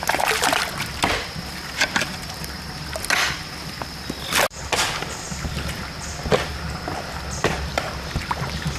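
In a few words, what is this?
hoe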